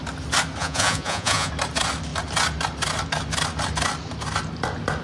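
Cheese being grated on a metal box grater: a run of quick, evenly spaced rasping strokes, several a second, ending near the close in a few sharper clicks.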